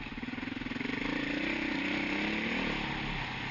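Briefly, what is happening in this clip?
KTM 525 EXC enduro motorcycle's single-cylinder four-stroke engine under way on a dirt trail, its pitch rising and falling with the throttle.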